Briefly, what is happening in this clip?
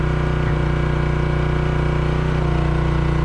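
Small gas engine of a Crimson 27-ton log splitter running steadily at constant speed while the splitter is worked, its pitch shifting slightly a few times.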